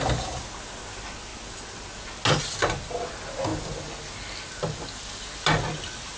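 A few sharp clinks of a utensil knocking against a pan, two louder ones about two and five and a half seconds in, each followed by a softer one, as fried gulab jamuns are lifted from the oil and put into sugar syrup.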